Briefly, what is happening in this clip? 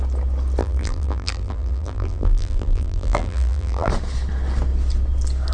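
Close-miked biting and chewing of spicy braised honeycomb beef tripe in chili oil: irregular wet mouth smacks and squelches, over a steady low hum.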